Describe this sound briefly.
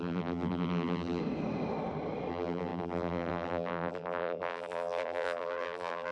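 F-15E Strike Eagle's twin Pratt & Whitney F100 jet engines.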